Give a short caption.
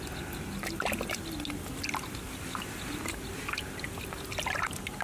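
Muddy water in a small mud hole sloshing, with short irregular splashes and squelches as fish stir at the surface.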